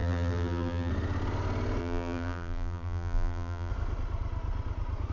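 Yamaha Super Ténéré's parallel-twin engine running as the motorcycle rides at low speed, the note turning rougher and more uneven about halfway through.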